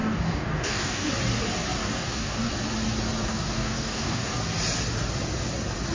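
Food sizzling on a hot teppanyaki griddle: a steady hiss that starts suddenly about half a second in.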